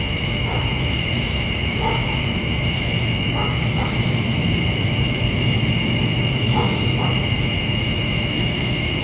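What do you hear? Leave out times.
Night chorus of insects such as crickets, several steady high-pitched trills layered together.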